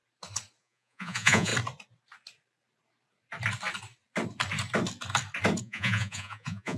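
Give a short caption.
Typing on a computer keyboard: several bursts of quick keystrokes with short pauses between them as a text message is entered.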